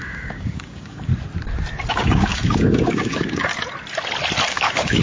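Water splashing and sloshing in a basin as a clear plastic Copic marker case is scrubbed and rinsed by hand, with the plastic clicking and knocking. The splashing grows heavier about one and a half seconds in.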